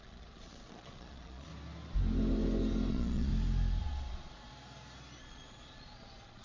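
XCMG LW300KN wheel loader's diesel engine running, revving up hard and suddenly about two seconds in for roughly two seconds as the loader moves off with a full bucket of soil, then dropping back to a steady lower running note.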